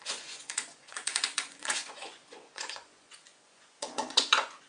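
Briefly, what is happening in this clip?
Cordless drill boring a 20 mm hole through a drilling jig into the tabletop with a Forstner bit, running in several bursts with its pitch shifting under load.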